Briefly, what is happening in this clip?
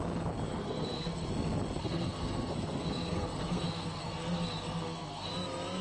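Multirotor octocopter's electric motors and propellers buzzing in flight, their pitch wavering up and down as the throttle changes.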